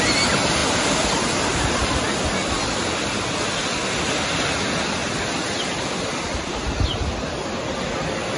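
Steady wash of small waves breaking on a sandy beach below, with wind buffeting the microphone in uneven gusts, one stronger gust near the end.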